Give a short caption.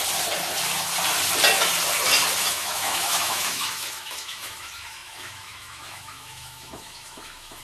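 Water scooped and poured with a plastic dipper from a large plastic basin.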